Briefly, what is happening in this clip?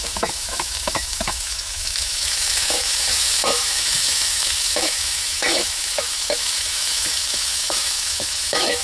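Fish and spices frying in hot oil in a pan, sizzling steadily.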